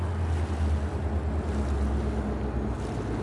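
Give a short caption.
EMD GP40-2 diesel locomotive leading a passenger train across a steel girder bridge: the engine's low drone over the steady rumble of wheels on rails.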